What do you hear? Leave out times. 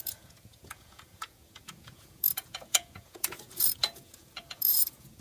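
Hand ratchet clicking in short bursts as it turns the ignition coil hold-down bolt on the engine.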